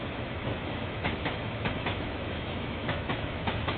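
Freight train wagons rolling past, their wheels clicking over rail joints a few times a second, the clicks often in close pairs, over a steady rumble of the train.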